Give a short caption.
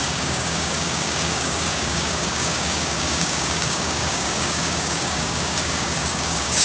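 Cooking sizzle.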